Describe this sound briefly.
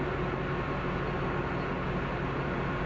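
Diesel-electric locomotive running steadily at idle close by, an even engine drone with a faint steady whine over it.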